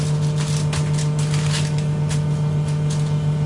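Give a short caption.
Aluminium foil crinkling and rustling in short irregular crackles as whole fish are handled and shifted on a foil-lined baking tray, over a steady low electrical hum.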